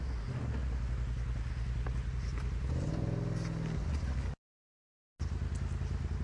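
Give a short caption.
Polaris RZR side-by-side engine idling and revving in two pushes, its pitch rising and falling.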